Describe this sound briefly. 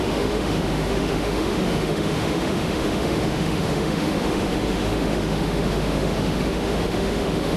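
A B-17's four Wright R-1820 Cyclone radial engines running steadily in flight, heard from inside the cockpit as a constant low drone mixed with rushing air noise.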